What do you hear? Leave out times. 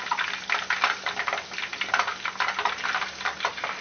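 Hot oil crackling and sizzling steadily around pieces of marinated chicken karaage deep-frying in a pot. The pieces are nearly done and are being lifted out with chopsticks.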